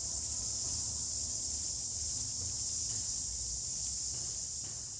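Steady high-pitched insect chorus in the bush, with a low rumble underneath, fading out near the end.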